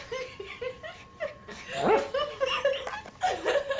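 People laughing in short, broken bursts, with a word or two of talk mixed in.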